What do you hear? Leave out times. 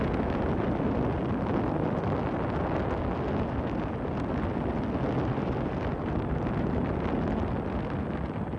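Wind buffeting the microphone from a moving vehicle, with road noise underneath.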